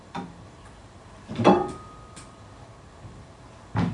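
Wooden piano keys of a Steinway model B, on their keyframe out of the piano, being pressed down and let up by hand, giving a few separate knocks. The loudest is about one and a half seconds in. The keys are being tried by touch for key depth and aftertouch during regulation.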